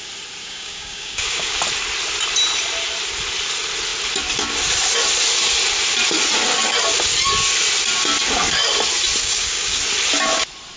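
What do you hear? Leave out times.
Chicken pieces and onions sizzling in hot oil in a large aluminium pot, with a slotted metal spoon scraping and clicking against the pot as they are stirred.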